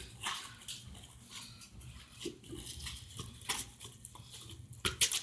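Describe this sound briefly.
Sneakers scuffing and running on concrete and gravelly dirt as two kids fight over a soccer ball, with scattered sharp knocks from the ball being kicked, and brief children's voices.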